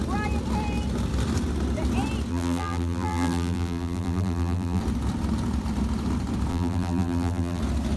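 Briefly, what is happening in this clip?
Several supermodified race car engines running, a loud steady low rumble.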